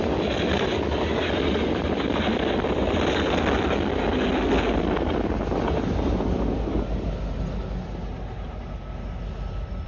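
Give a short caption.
Covered hopper cars of a freight train rolling past close by, wheels clicking over the rail joints, the noise fading away as the train departs.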